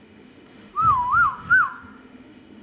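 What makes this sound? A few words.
whistle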